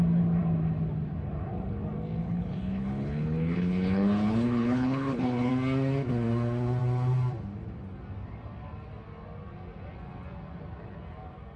Donington Park Circuit, Derby, United Kingdom - British Motorcycle Grand Prix 2004 ... free practice ...
British Motorcycle Grand Prix 2004 ... free practice ... part one ... one point stereo mic to minidisk ...
24 July 2004